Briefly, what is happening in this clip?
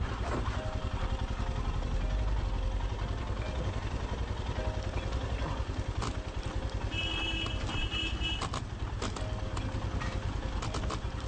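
Royal Enfield 411 cc single-cylinder motorcycle engine running steadily on the move.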